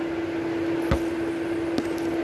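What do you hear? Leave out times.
A steady mechanical hum with one constant tone, from an appliance running in the room.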